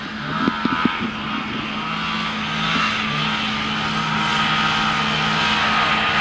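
Snowmobile engine running steadily and getting louder as it approaches, with a few light knocks about half a second in.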